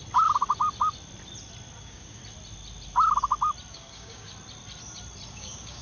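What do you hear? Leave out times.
Zebra dove calling.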